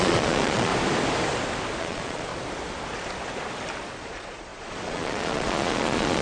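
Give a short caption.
Sea waves washing onto the beach.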